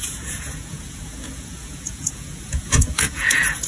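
Mostly near silence, then a few faint sharp clicks and a brief rustle about three seconds in, from hands pressing a pin into place and smoothing paper strips flat.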